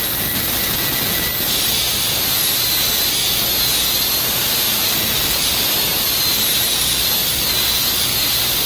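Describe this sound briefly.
High-speed air-turbine dental handpiece with a diamond bur running in a steady high-pitched whine over a hiss, its pitch wavering slightly as it grinds the occlusal surface of a plastic typodont molar during the occlusal reduction for a crown preparation.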